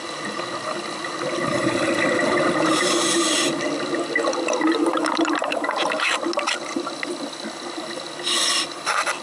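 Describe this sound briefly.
Scuba breathing through a regulator, heard underwater.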